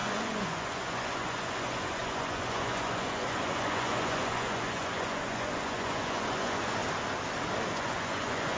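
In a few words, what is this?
rain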